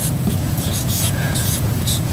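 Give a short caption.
Dry-erase marker writing on a whiteboard: a run of short, faint scratchy strokes as letters are written, over a steady low room hum.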